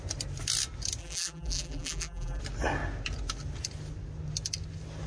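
Irregular metallic clicks and clinks of a wrench turning a glow plug out of a diesel engine's cylinder head, a few sharper clicks standing out, over a steady low hum.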